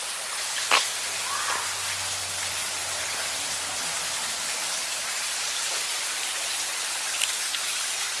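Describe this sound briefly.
Steady trickle of running water from a backyard pond's small waterfall and stream: an even, unbroken hiss.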